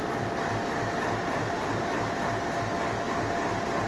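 Large diesel engine running steadily, with an even low throb of about four beats a second and a faint steady whine above it.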